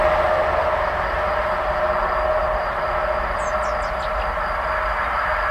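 SBB IC 2000 double-deck push-pull train with its Re 460 electric locomotive at the rear, moving away after passing: a rolling rumble and a steady hum fade slowly into the distance. A few short bird chirps come about three and a half seconds in.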